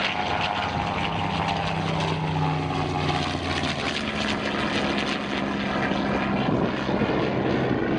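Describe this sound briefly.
Bell P-63 Kingcobra fighter's Allison V-12 engine running at takeoff power as the plane lifts off and climbs away, a loud, steady propeller-plane drone.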